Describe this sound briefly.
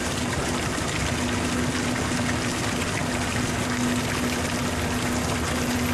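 Steady hiss of trickling water or rain.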